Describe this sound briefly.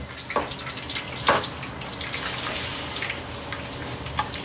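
Busy wok station: a steady rush of a running tap and the gas wok burner, broken by a few sharp knocks and clinks of kitchen metal.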